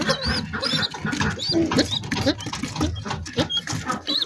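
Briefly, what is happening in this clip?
Pigeon squabs peeping.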